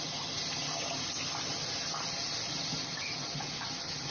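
Tap water running steadily into a sink, with small splashes as soap is rinsed off a face.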